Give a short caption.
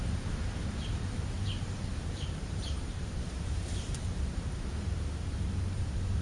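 House sparrows chirping.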